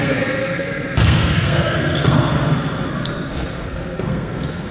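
A volleyball struck hard about a second in, with the hit echoing through a large sports hall. Players' calls and shouts run around it.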